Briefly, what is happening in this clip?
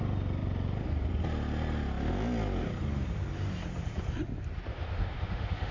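Motorcycle engine pulling away and accelerating.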